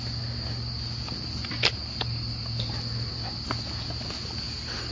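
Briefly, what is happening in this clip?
Steady high-pitched drone of insects, with a low hum underneath and a few scattered clicks.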